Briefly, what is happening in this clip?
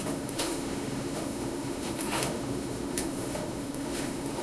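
Wooden spatula stirring thickening milk in an aluminium pan, scraping and tapping against the pan in irregular strokes.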